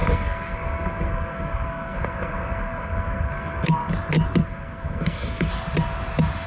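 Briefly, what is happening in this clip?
Radio-controlled Tamiya TT-02 touring car's electric motor and drivetrain whining.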